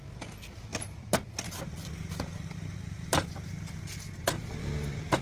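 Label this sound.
coconut chopping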